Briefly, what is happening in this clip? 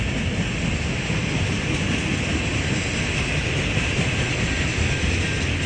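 Intermodal freight train's container well cars rolling past at speed: a steady rumble of wheels on rail.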